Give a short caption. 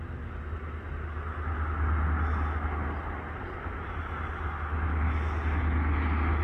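Lockheed P-3 Orion's four Allison T56 turboprop engines and propellers giving a steady low drone on approach, slowly growing louder as the aircraft comes closer.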